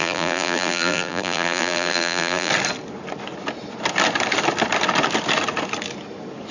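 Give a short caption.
Cinnamon Toast Crunch cereal poured from its box into a bowl, the squares rattling and clattering onto the bowl in three long pours, with one sharper clack in the first pour.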